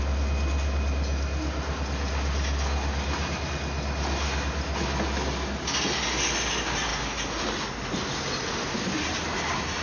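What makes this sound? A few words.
freight train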